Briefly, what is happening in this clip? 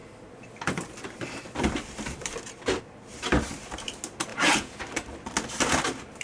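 Cardboard collectibles box being handled and turned over: scattered knocks and scrapes with some rustling of cardboard and plastic.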